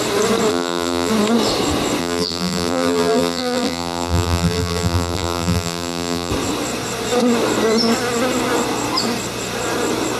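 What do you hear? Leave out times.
Insects buzzing close by, coming and going in waves.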